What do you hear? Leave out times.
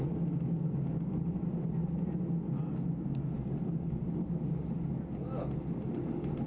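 Small diesel railcar running, heard from inside the passenger compartment: a steady low engine drone with the rumble of the wheels on the track and occasional short clicks.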